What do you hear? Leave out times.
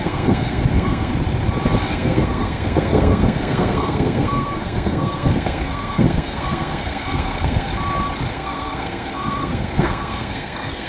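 Multilift cane-bin truck reversing.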